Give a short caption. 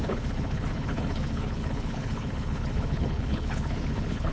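A cast net being hauled back into a small aluminium boat, with scattered knocks and splashes at uneven times, over a steady low rumble of wind and water.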